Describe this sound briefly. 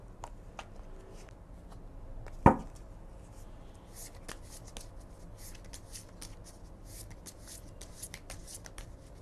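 Hands shuffling a tarot deck.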